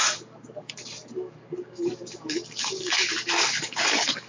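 Foil wrapper of a Panini Preferred basketball card pack being handled and torn open: a sharp crinkle about a quarter second in, then a run of crinkling and rustling as the foil is peeled apart in the second half.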